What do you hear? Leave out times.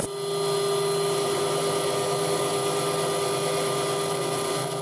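Milling machine running with an end mill cutting a slot in an aluminium piston: a steady hum of constant pitch, with a few short breaks.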